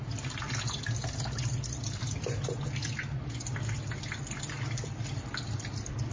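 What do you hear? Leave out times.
Tap water running into a stainless-steel sink while a pot is rinsed under the stream, with a few light clinks and knocks.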